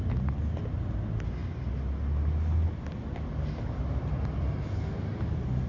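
Wind buffeting the microphone outdoors: a loud, uneven low rumble that swells and drops, with a few faint ticks over it.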